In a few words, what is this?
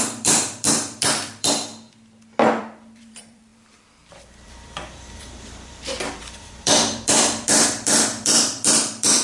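hammer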